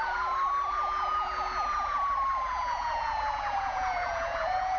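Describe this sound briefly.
Many fire engine sirens sounding together as a column of fire trucks drives past: overlapping fast-warbling and wailing tones.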